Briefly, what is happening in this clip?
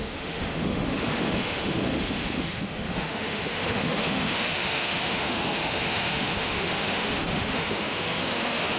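Bono tidal bore.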